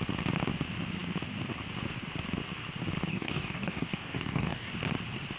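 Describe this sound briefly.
Car driving over snow-covered ice on studless Continental ExtremeWinterContact winter tyres: a steady rumble of tyres on packed snow, with irregular crackling clicks and knocks throughout.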